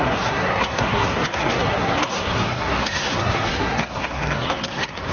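Oil sizzling steadily in a shallow frying pan over a charcoal fire as a large patty fries, with short clicks of metal tongs against the pan.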